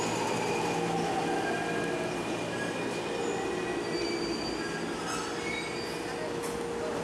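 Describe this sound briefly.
JR East E231-500 series Yamanote Line electric train pulling into the platform and braking to a stop.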